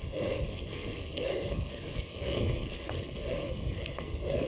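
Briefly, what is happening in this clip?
Mountain bike rolling over a dirt forest trail.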